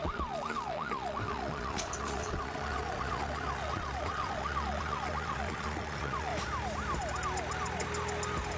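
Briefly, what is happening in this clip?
Emergency-vehicle siren in a fast yelp.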